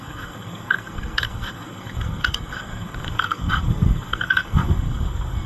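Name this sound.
paper handling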